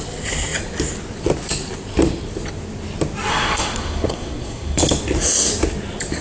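Eating sounds: small chewing and mouth clicks as rice is eaten by hand, with fingers mixing rice on a steel plate. A short hiss near the end is the loudest sound.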